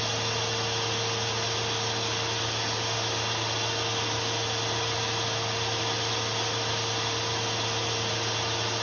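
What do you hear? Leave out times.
Eureka Lightspeed 4700 upright vacuum cleaner running with its filter removed, a loud, steady motor whine over a low hum.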